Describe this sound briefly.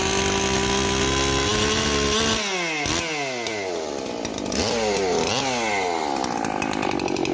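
Zomax ZM-6010 59 cc two-stroke chainsaw starting. It sputters briefly a few times, goes quiet for a moment.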